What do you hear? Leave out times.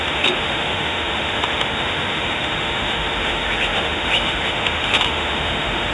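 Steady hiss with scattered sharp ticks at irregular moments, a dozen or so: light raindrops striking the nest camera's housing.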